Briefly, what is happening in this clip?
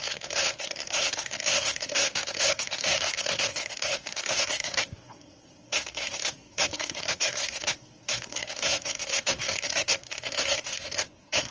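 Marchant XL pinwheel mechanical calculator clicking as it is worked by hand at its crank.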